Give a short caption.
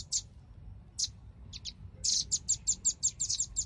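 Velvet-fronted nuthatch calls played as a lure track.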